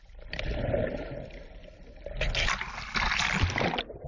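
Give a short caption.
Water heard through a submerged camera: muffled gurgling and bubbling.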